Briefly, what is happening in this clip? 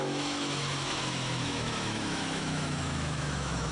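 Callaway-supercharged 6.2-litre V8 of a GMC Yukon Denali making a full-throttle pull on a chassis dyno.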